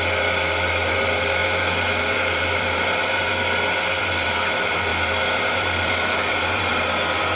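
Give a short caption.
Electric spiral dough mixer running steadily, a constant motor hum as its hook kneads a large batch of bread dough in the steel bowl.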